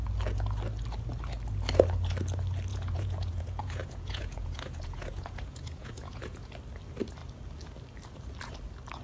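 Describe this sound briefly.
A pit bull chewing a raw carrot: irregular crunches and wet chewing.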